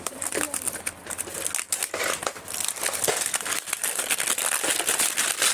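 Clear plastic packaging of toe rings being handled and opened: continuous crinkling and crackling of thin plastic, with many small clicks.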